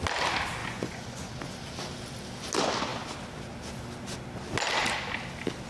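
Baseball bat hitting balls off a batting tee: three sharp cracks about two seconds apart, each ringing briefly, with a few lighter knocks between them.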